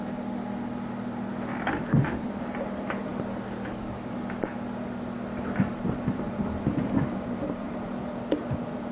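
Light taps and knocks of a puppy scrambling about with a stuffed toy on carpet: a thump about one and a half seconds in, a sharp click near the middle, and scattered soft taps in the second half. A steady low hum lies under it all.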